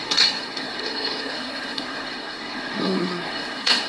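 Two short clinks of metal kitchen utensils against the pot: one a moment after the start and a sharper, louder one near the end. A faint steady hum runs underneath.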